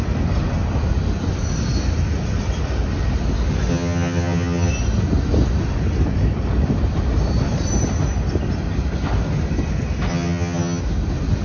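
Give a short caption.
Covered hopper cars of a freight grain train rolling past close by: a steady heavy rumble of steel wheels on rail.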